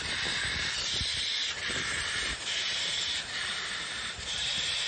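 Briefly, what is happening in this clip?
HG 3/4 No. 1 rack steam locomotive pulling away, its exhaust chuffing in slow regular beats over the hiss of escaping steam.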